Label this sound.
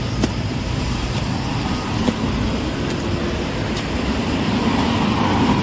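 traffic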